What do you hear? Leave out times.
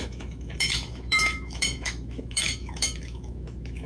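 Chewing and biting on a mouthful of noodles and sea snails, with metal chopsticks clinking against a porcelain bowl: many short sharp clicks, some with a brief ring.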